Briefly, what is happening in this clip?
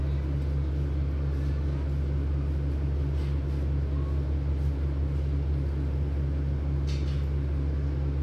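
Diesel passenger train standing at the platform with its engine idling: a steady low drone that does not change.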